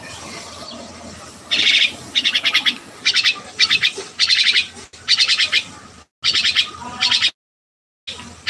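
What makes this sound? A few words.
myna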